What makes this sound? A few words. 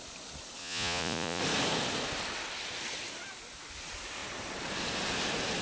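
sea waves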